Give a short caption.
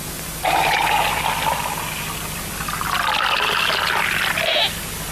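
Wine pouring from a cask's tap into a cup, in two spells.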